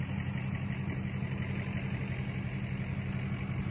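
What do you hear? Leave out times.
Ford Super Duty pickup's engine idling steadily with an even low hum.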